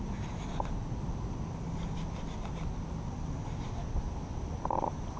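A fishing rod and reel being worked against a hooked bass: faint scratchy clicks over a low steady rumble, with a brief squeak about four and a half seconds in.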